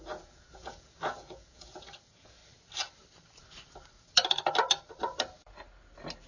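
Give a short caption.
Irregular metallic clicks, taps and clinks of hand tools and engine parts being handled on a small diesel engine.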